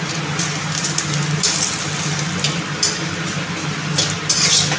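Dried jute leaves and dried red chilli frying in hot oil in a steel kadai, giving a soft, uneven sizzle and crackle, with a steel spatula stirring and scraping against the pan now and then. A steady low hum runs underneath.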